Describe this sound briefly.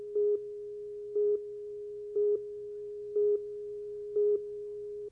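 Videotape leader countdown tone.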